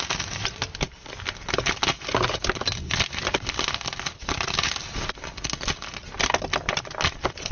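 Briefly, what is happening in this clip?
Blocks of gym chalk (magnesium carbonate) being snapped and crushed by hand into chunks and powder: dense, unbroken crunching and crackling full of crisp snaps.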